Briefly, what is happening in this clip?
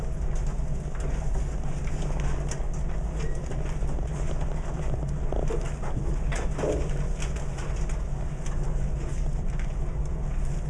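Steady low hum of a quiet classroom's room tone, with faint scattered clicks and rustles.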